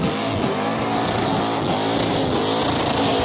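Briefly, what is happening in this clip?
Monster truck engine running hard and steady.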